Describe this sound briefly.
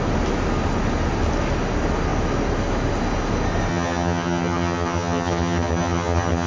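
Steady noise of a Railjet passenger train standing at a station platform, an even rush with a low hum beneath it and no sudden sounds.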